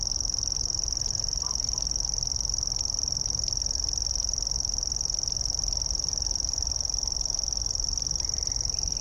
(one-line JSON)
{"title": "Großer Zingerteich, Blankenfelde, Berlin, Deutschland - Zwischen Kleiner und Großer Zingerteich, 23 Uhr", "date": "2022-05-15 23:00:00", "description": "Zwischen Kleiner und Großer Zingerteich", "latitude": "52.61", "longitude": "13.39", "altitude": "44", "timezone": "Europe/Berlin"}